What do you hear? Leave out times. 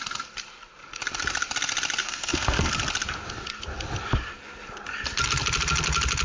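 Paintball marker firing in three long volleys of rapid clicking shots, with a few single sharp thuds between them.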